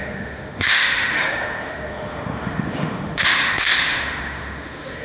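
Baseball bat cracking against pitched balls in an indoor batting cage: one sharp crack about a second in, then two more close together about three and a half seconds in, each echoing in the large hall.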